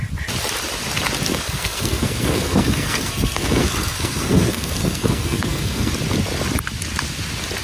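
Wind rumbling over the microphone of a phone carried by a walking hiker, with many faint crackles; it dips briefly near the end.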